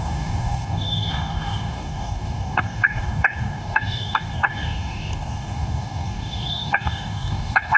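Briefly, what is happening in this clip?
Turkey yelps.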